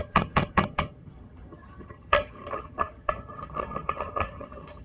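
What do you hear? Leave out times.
Claw hammer tapping a nail into the rim of a metal can to punch a hole.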